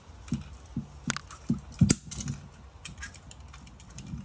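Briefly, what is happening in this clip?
Small pieces of scrap metal clinking and clattering as they are handled, an irregular run of sharp clicks with clusters of duller knocks.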